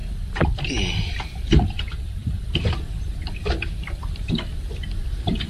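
Small waves slapping and lapping against the boat hull in irregular knocks and splashes, over a steady low rumble.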